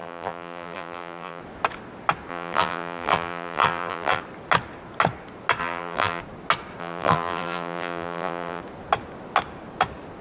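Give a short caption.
Short-handled axe chopping a long wooden stake held on a stump chopping block.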